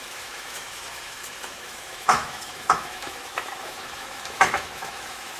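Chicken pieces sizzling steadily in hot oil in a nonstick skillet, with four sharp knocks and clatters a little over two seconds in as chopped squash and other vegetables are tipped from a glass bowl into the pan.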